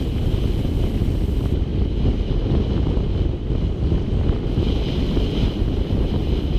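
Wind buffeting the microphone of a mountain bike's action camera at riding speed, a steady heavy low rumble. Underneath it is the faint hiss of tyres rolling over a gravel single-track trail.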